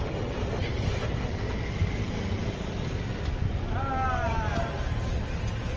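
Roadside street ambience: a steady low rumble of passing traffic, with a short voice call about three and a half seconds in.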